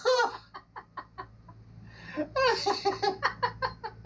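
A man laughing hard in bursts. A laugh at the start breaks into a run of short pulses, and after a lull a second run of laughter comes about two and a half seconds in.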